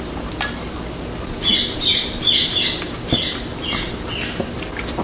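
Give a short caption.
Chihuahua eating: faint, scattered chewing and clicking sounds.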